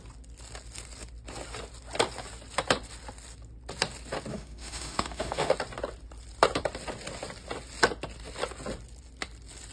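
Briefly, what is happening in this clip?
Clear plastic wrapping on plastic agility poles crinkling and rustling as the poles are handled, in irregular crackles with sharper clacks now and then.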